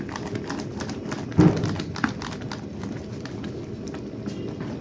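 Thick tomato-onion masala bubbling and spluttering in a large metal pot, a steady crackle of many small pops as the spices cook in. A dull thump about one and a half seconds in.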